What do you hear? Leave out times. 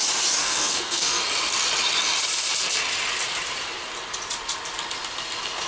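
Marbles rolling around the plastic track loops of a toy marble run: a continuous high rattle that swells and fades in waves.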